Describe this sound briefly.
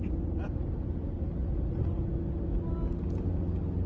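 Engine and road noise of a moving vehicle heard from inside its cab.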